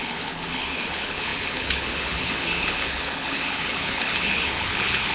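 N-scale model electric train running on its track: a low motor hum with scattered light clicks from the wheels on the rails, growing a little louder as the train approaches.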